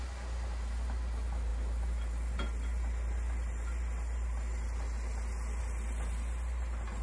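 Hydraulic excavator's diesel engine running steadily as the machine digs.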